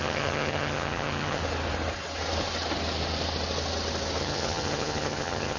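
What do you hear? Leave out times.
Bulldozer's diesel engine running steadily with a deep drone as it pushes soil.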